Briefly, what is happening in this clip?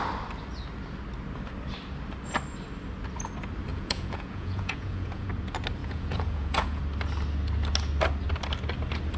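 Plastic parts of a Mazda CX-5 side mirror assembly being handled and fitted together: scattered sharp clicks and light knocks.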